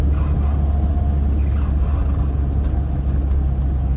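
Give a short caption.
Tofaş car's four-cylinder engine and exhaust heard from inside the cabin while driving, the revs rising and falling as the car pulls along and changes speed.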